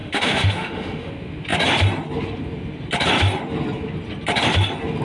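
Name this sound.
pile driver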